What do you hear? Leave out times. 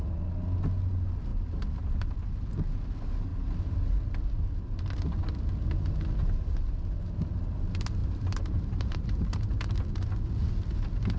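Car cabin sound while driving on a wet road: a steady low rumble of engine and tyres, with scattered sharp taps of raindrops hitting the windshield and roof.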